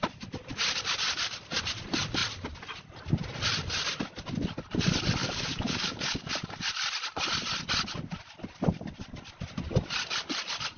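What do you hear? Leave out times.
A wooden straightedge being scraped back and forth across wet sand-and-cement floor screed to level it.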